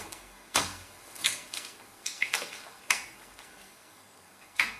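Several sharp metallic clicks and knocks, spaced about a second apart, as a socket and torque wrench are worked onto the cylinder head bolts of a scooter's 125 cc four-stroke engine.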